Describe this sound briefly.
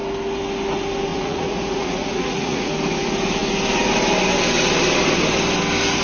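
Canon G-series inkjet printer running its mechanism: a sharp click.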